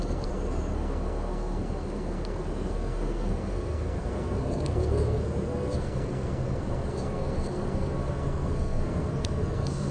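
Inside a moving city transit bus: the engine and drivetrain running with a steady low rumble, rising in pitch as the bus speeds up about three and a half to five and a half seconds in, with scattered clicks and rattles.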